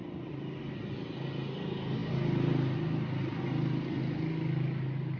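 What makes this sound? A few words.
motor vehicle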